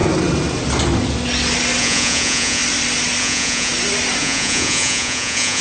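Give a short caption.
CNC cross-holder drilling and facing machine running a cycle.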